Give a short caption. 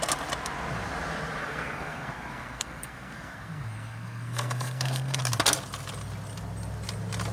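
Foil snack bag crinkling as a hand reaches into it, in a few sharp bursts, with the crunch of chewing puffed corn snacks.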